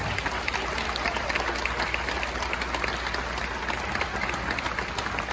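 Audience applauding steadily as a school band's final piece ends, with the band's last held note dying away in the first moment.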